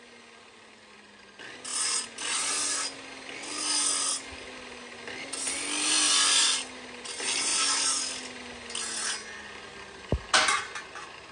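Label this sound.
chop saw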